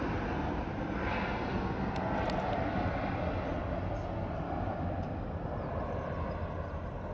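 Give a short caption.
Airbus A320-232's two IAE V2500 turbofans at takeoff thrust as the jet lifts off and climbs away.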